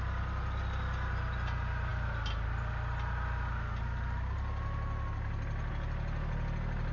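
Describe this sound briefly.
Kubota compact tractor's diesel engine running steadily as the tractor works through brush, its pitch wavering up and down, with a few sharp cracks.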